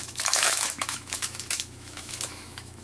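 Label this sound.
card pack wrapper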